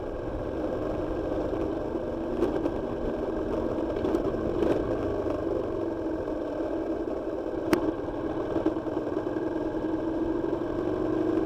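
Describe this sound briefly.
Motorcycle engine running steadily under way, with a few sharp clicks.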